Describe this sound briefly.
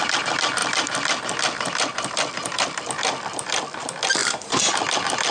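Half-scale Olds hit-and-miss gas engine: a few isolated clicks.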